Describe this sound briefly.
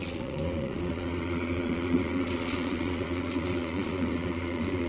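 Kobelco SK210HD hydraulic excavator working under load, its diesel engine running steadily while the bucket digs gravel.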